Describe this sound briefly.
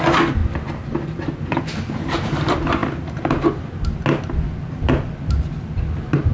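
The small relay inside an all-sun EM3252 multimeter clicking several times at irregular intervals as a magnet is moved over the meter, its switching set off by the magnet's field. Softer plastic handling and rubbing sounds come between the clicks.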